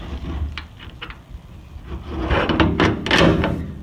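A horse trailer's metal side door having its latch worked and being pulled open: quiet handling at first, then a scraping, rattling run of metal clicks building from about one and a half seconds in to a loud clank about three seconds in.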